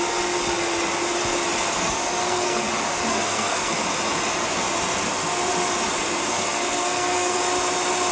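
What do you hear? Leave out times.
A high-powered countertop blender runs steadily at speed with a motor whine, blending a thick cashew cream while the tamper pushes it down. The pitch wavers a little now and then under the thick load.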